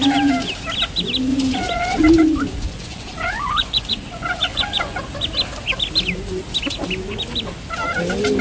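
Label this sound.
duckling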